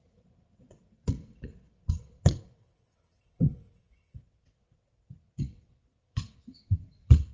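A run of irregular, sharp thuds close to the microphone, the last and loudest being the thump of a football struck in a shot at goal.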